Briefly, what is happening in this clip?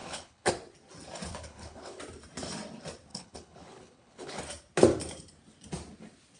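Fingerboard rolling and rattling over cardboard ramps, with sharp clacks as the little deck and its trucks strike the ramps and table.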